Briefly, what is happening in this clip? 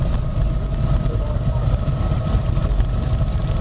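Harley-Davidson Road King's V-twin and a pack of motorcycles around it idling and creeping forward at walking pace: a steady low engine rumble.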